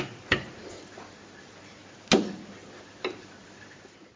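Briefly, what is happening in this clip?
About six sharp metallic clicks and knocks, spaced out, as a brake disc is clamped on a metal lathe between a fixture and the tailstock.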